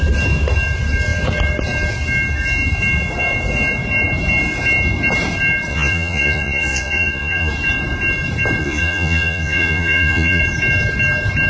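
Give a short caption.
Loaded coal hopper cars of a freight train rolling by with a steady low rumble, and a steady high-pitched ringing tone held over it.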